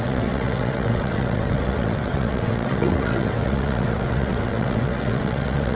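Steady low hum with an even hiss, with no playing yet, and a faint soft tick about two and a half seconds in.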